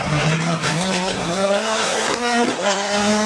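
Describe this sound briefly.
Ford Fiesta rally car's engine at full throttle: a steady low drone.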